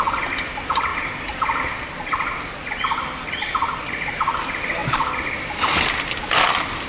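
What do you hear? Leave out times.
A steady high-pitched insect drone, with a bird calling in runs of short repeated notes. Several sharp clicks or snaps sound over them.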